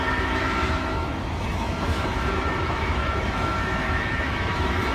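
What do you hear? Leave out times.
Freight train's hopper cars rolling past close by: a steady rumble with clattering wheels on the rail joints.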